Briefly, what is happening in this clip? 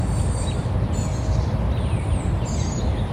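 Outdoor ambience: small birds chirping and calling in short, high notes throughout, over a steady low rumble.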